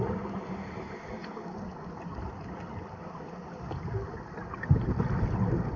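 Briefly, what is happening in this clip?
Scuba regulator breathing heard underwater through a camera housing.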